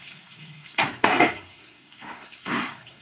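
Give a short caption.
Oil sizzling in a steel kadai as mustard seeds, cumin, fenugreek, green chillies and shallots fry for a tempering.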